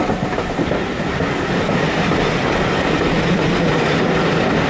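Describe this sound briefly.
Steam-hauled passenger train passing and pulling away: coaches rumbling and clattering along the track.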